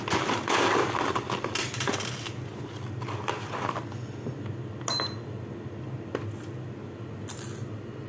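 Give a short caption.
Roasted coffee beans clattering into a small glass in several rattling bursts.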